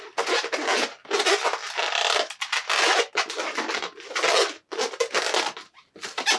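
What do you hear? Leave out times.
Long latex modelling balloon being twisted and bent into a balloon dog: the rubber squeaks and rubs in irregular stretches with short pauses between twists.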